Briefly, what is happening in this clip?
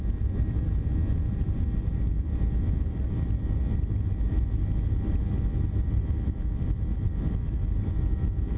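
Cabin noise of a Boeing 737-800 taxiing, heard inside the cabin: its CFM56-7B turbofan engines running at low taxi power, a steady low rumble with thin steady whine tones over it.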